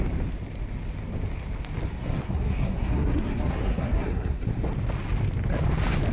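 Wind buffeting the microphone of a camera carried on a moving bicycle, a steady low rumble.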